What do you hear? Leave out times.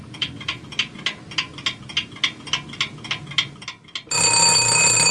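A clock ticking quickly and evenly.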